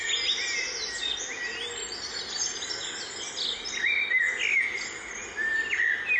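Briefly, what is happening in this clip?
Box cutter slicing through packing tape and cardboard in several loud bursts of fast rasping strokes. Birds chirp throughout.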